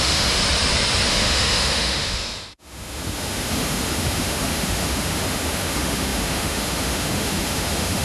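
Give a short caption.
Waterfall rushing.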